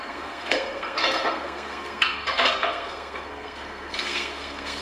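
Irregular metal clinks and knocks of tools and hardware being worked at a bolted steel pipe flange, about half a dozen sharp strikes over a few seconds, with a softer scrape near the end.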